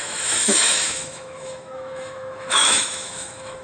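A man sniffing and breathing heavily through the nose, with one loud, short sniff a little before three seconds in.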